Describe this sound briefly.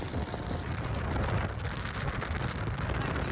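Wind buffeting the microphone, with a steady low rumble of road noise from a moving vehicle.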